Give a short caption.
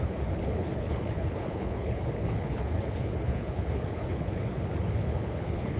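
Storm wind near a tornado buffeting the microphone in a steady low rumble.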